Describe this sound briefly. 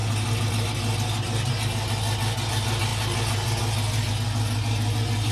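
Ram pickup's Hemi V8 idling just after a cold start, exhaust cutout open so it bypasses the mufflers.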